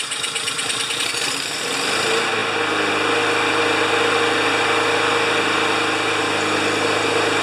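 Honda engine on a Lawn-Boy push mower running on a replacement carburetor. About two and a half seconds in its sound changes and settles into a steady hum that holds.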